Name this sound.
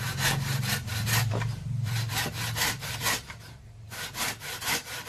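hand saw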